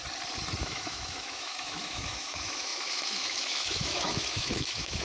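Partridge and tomato stew sizzling and bubbling in a lidded pan over embers, the hiss growing louder about three seconds in as the pan is uncovered, with a few light clicks.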